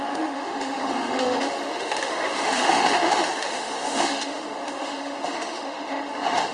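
Gremo 1050H forest harvester working: its engine and hydraulics drone steadily while the harvester head grips and feeds a felled tree trunk. Short scrapes and cracks come from the head, with a few brief louder swells.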